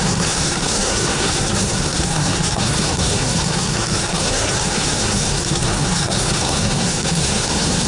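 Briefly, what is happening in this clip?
Steady, even hiss of room tone, with a couple of faint small ticks along the way.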